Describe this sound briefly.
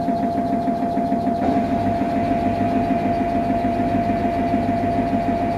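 Samsung Eco Bubble washing machine running.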